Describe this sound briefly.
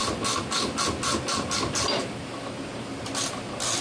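Hand ratchet clicking while tightening bolts into a homemade aluminum valve spring vise: a quick run of about nine clicks, a pause, a slower run of about eight.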